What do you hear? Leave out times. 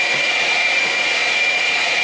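An old electric hand mixer running, its beaters whipping egg whites in a steel bowl while the yolks are worked in.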